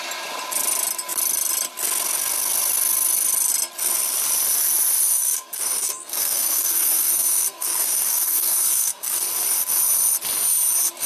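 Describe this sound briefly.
Turning gouge cutting into a log spinning on a wood lathe: a continuous scraping hiss of shavings being peeled off, broken by many short gaps as the tool lifts off the wood.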